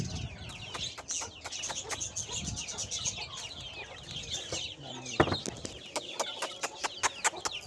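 Kept birds calling: chickens clucking amid a busy chatter of quick, high chirps, with scattered sharp clicks.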